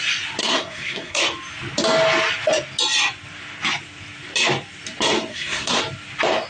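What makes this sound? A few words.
wok stirring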